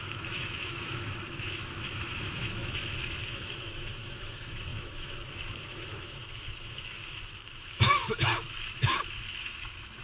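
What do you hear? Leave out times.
A steady, high buzzing hum.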